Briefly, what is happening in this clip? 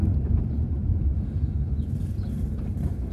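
A car's engine and tyre noise heard from inside the cabin while driving, a steady low hum whose pitch rises and falls with speed.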